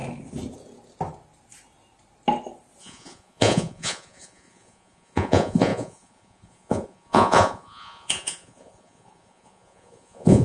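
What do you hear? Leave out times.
Wire dough whisk stirring stiff bread dough in a plastic tub, clicking and scraping fast, as the dough is starting to come together.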